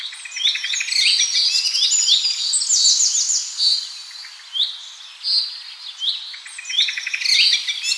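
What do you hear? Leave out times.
Many songbirds chirping and singing together in a dense chorus of short repeated calls and trills.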